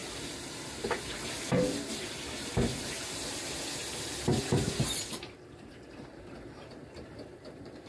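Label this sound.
kitchen sink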